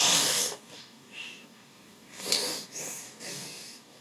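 A series of short, breathy huffs and snorts, five or so, the loudest about a quarter-second in and again near the middle.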